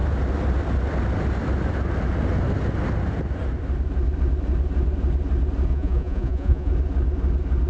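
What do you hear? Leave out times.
A tugboat's diesel engine running steadily under way, a low even throb heard on board over the churning propeller wash.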